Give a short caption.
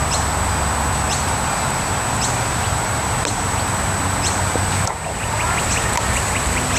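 Outdoor background ambience.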